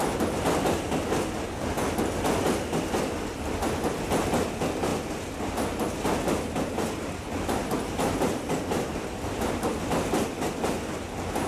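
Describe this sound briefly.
New York City subway trains running over a steel bridge, their wheels clattering over the rail joints with a heavy rumble.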